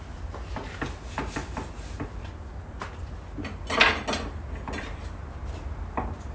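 Light knocks and taps of a knife and a gherkin on a wooden cutting board as the gherkin is handled and sliced, the loudest knock about four seconds in, over a low steady hum.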